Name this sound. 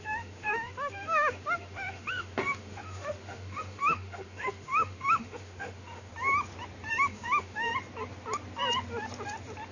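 puppy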